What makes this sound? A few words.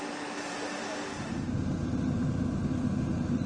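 machinery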